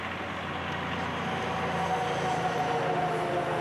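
A heavy vehicle going by on the highway: a steady drone with a held whine that comes in about one and a half seconds in and dips slightly in pitch later.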